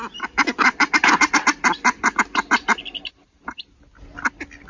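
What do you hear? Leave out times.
Domestic ducks quacking.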